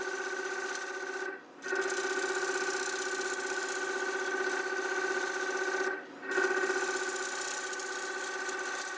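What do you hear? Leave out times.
A gouge hogging out the face of a large basswood platter spinning on a wood lathe: a loud continuous shearing cut with a steady whine.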